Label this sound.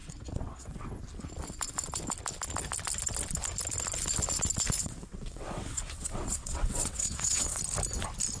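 footsteps in snow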